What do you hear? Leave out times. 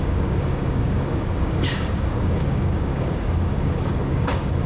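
New engine air filter element sliding and bumping into its air-cleaner housing.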